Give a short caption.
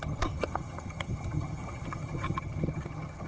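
Metre-gauge Harz steam locomotive working hard as it pulls its train away: a low rumble with irregular sharp clanks and knocks.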